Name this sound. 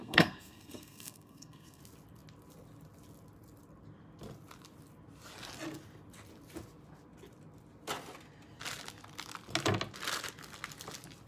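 plastic bag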